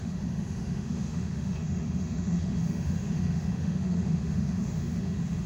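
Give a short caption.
Loaded covered hopper cars of a freight train rolling past at a grade crossing: a steady low rumble of steel wheels on the rail.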